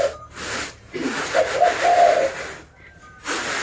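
Unhulled rice grain rustling and rattling on round woven bamboo winnowing trays as it is tossed, in repeated bursts with short pauses between them. A short low pitched sound comes about halfway through.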